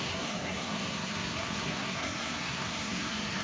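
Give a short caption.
Red International Harvester farm tractor's diesel engine running steadily under load as it drags a weight-transfer pulling sled. Its pitch holds nearly level, sagging slightly a couple of times.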